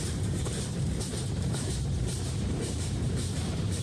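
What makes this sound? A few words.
freight train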